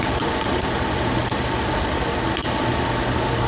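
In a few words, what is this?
lock pick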